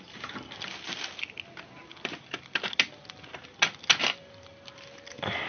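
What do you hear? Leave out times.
Irregular light clicks and taps of a screwdriver and fingers working at screws and fittings on the sheet-metal chassis of a Dell OptiPlex 3011 all-in-one computer.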